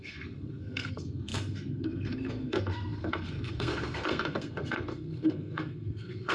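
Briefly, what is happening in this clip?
Hard plastic parts of an inkjet printer being handled and taken apart.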